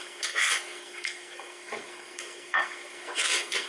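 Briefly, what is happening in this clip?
Metal spoon clicking and scraping against a stainless-steel rice bowl as rice is scooped, a dozen or so separate small clicks and short scrapes, with a faint steady hum underneath.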